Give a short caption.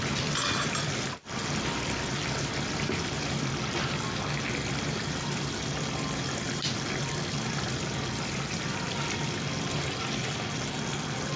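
Masala curry sauce simmering in a frying pan, giving a steady bubbling hiss, with a few sharp clicks of a metal ladle against the pan.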